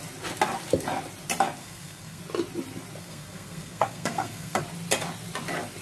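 Onion paste frying in oil in a kadai, sizzling steadily while a spatula stirs it, scraping the pan in irregular strokes. The paste is being fried until its raw smell is gone.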